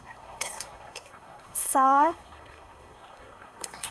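Light clicks and knocks of a ladle and plastic bowls against a stainless steel cooking pot as leafy greens are tipped into the soup, a few near the start and a couple near the end. About two seconds in, a short, loud voice sound with a rising pitch.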